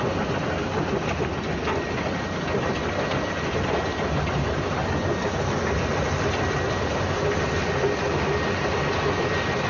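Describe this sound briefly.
Track-mounted rock-crushing plant (jaw crusher and cone crusher) running under load: a loud, steady mechanical din of diesel engines and crushing gear with scattered knocks of bedrock being broken.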